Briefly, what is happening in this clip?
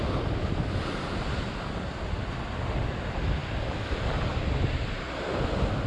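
Rough sea surf breaking and washing against a rock ledge in repeated surges, with wind buffeting the microphone.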